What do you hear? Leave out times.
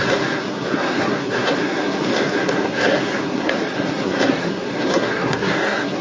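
Road bicycle climbing slowly under hard pedalling: a steady whirr and rattle of the chain and drivetrain, with a few sharp clicks along the way.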